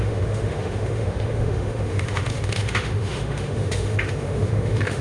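Water from the small jets of an inflatable splash-pad sprinkler spattering and dripping onto wet paving, a steady light hiss with scattered small splashes and drips.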